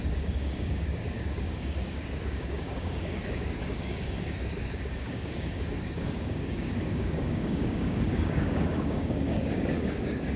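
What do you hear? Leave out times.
Freight train cars rolling past close by: a steady rumble of steel wheels on rail with rhythmic clickety-clack over the rail joints.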